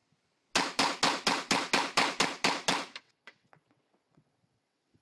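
Fort-12G gas pistol firing about ten 9 mm P.A.K. blank rounds in rapid succession, roughly four shots a second, the slide cycling each round without a stoppage. One light click follows the string.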